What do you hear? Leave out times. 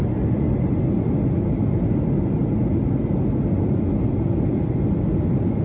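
Jet airliner cabin noise in flight: the steady, low-pitched drone of the engines and rushing air, heard from inside the cabin at a window seat.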